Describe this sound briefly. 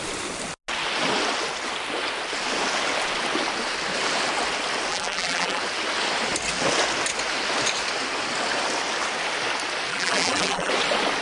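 Steady wash of waves on a shoreline.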